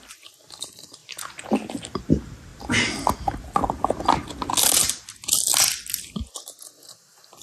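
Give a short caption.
Husky crunching and chewing a dried cod skin treat.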